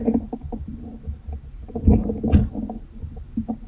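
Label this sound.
desk handling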